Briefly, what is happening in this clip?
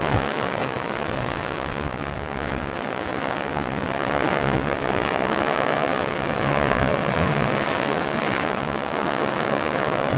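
Sea surf surging and churning into a narrow rocky inlet: a continuous rushing wash of water, with a few brief low thumps.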